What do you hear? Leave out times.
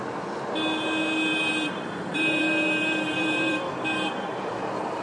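Several car horns honking in traffic.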